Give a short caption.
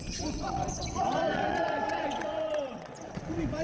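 Basketball being dribbled on a hardwood gym floor.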